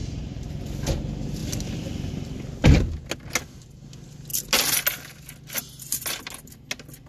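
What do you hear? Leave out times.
Car driving with a steady low road and engine hum. A few sharp thumps come through.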